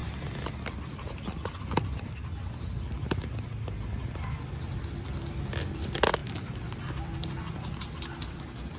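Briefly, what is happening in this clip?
Riding a bicycle over pavement: a steady low rumble of wind and tyres.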